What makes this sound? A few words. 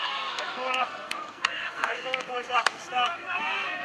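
siren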